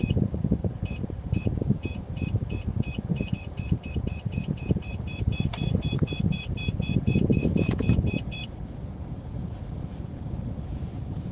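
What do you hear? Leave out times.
Parking sensor warning beeps, repeating faster and faster as the reversing car nears the obstacle until they almost run together.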